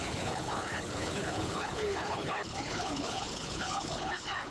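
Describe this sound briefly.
Many passengers talking at once inside a bus, over the bus's running engine.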